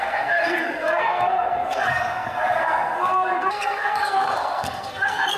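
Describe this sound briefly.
Live basketball game sound in a large gym hall: a basketball bouncing on the court, scattered sharp knocks, and players shouting and calling out throughout.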